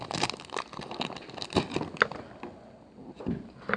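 Foil Pokémon booster-pack wrapper crinkling in irregular bursts as it is handled and torn open, busiest in the first second and then in scattered crackles.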